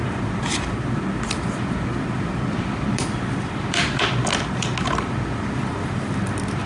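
A few small, sharp plastic clicks and taps with a quick cluster of four or five a little past the middle, the loudest, as a fountain pen's cap and pens are handled on the desk. A faint steady room hum runs underneath.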